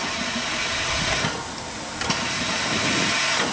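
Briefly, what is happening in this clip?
Steam locomotive working.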